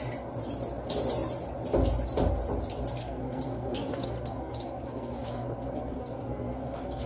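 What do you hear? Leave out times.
Hand-held shower head spraying water steadily onto a hard piece of furniture and the shower floor, with splashing.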